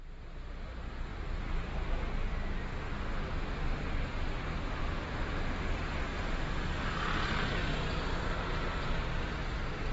東勢街, 基隆市暖暖區 - Bus station
Bus stationStanding on the roadside, Traffic Sound, Very hot weather
Sony PCM D50+ Soundman OKM II